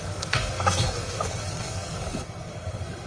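Wooden spatula stirring chopped onions and ginger-garlic paste in hot oil in a nonstick pan: a light frying sizzle with a few scraping knocks about half a second in, over a steady low hum. The sizzle thins out near the end.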